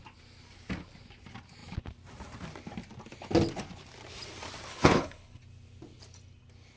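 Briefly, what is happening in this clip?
A few scattered knocks as items are handled on a desk.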